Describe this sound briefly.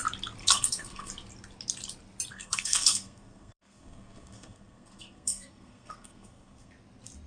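Hands swishing cut raw potato sticks around in a steel bowl of water, splashing, to rinse the starch off them.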